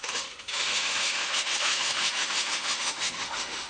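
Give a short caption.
Live snails being washed in a plastic bucket.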